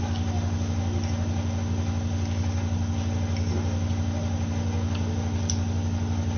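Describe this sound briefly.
A steady low hum from a running appliance, with a few light clicks of a metal fork against a plate.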